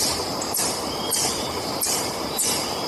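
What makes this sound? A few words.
chipmunk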